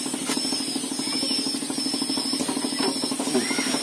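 A small engine running steadily at low speed with a rapid, even putter.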